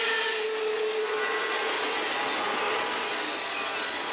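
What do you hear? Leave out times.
Empty autorack freight cars rolling past close by: a steady rumble and rattle of steel wheels on the rails, with thin wheel-squeal tones that come and go.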